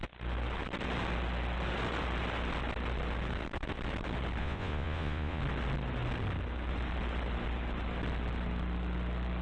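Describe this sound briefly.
Loud steady hiss with a low hum on the audio of a drone's 5.8 GHz analog FPV video link in flight.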